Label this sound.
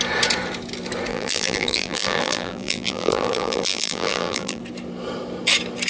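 tape measure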